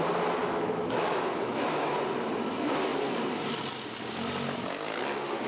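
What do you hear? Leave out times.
Pit bike engine running on a dirt track, its pitch rising and falling as the rider works the throttle, inside a large concrete hall.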